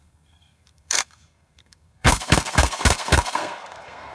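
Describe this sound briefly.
Catamount Fury 12-gauge semi-automatic shotgun (a Saiga 12 clone) fired rapidly.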